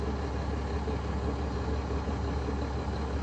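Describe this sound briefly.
Caterpillar C13 ACERT inline-six diesel engine of a NABI 40-SFW transit bus, heard from on board the bus, running at a steady, unchanging speed with a deep low hum.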